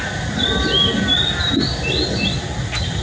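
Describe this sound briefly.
Small birds chirping in quick, short repeated notes throughout, over a steady low background rumble.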